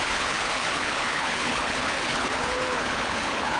Skwer 1 Dywizji Pancernej WP, Warszawa, Pologne - Multimedialne Park Fontann (b)
Multimedialne Park Fontann (b), Warszawa